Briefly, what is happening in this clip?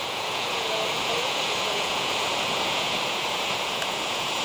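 Sea surf breaking on rocks below a cliff, heard from above as a continuous wash of noise that slowly swells and eases.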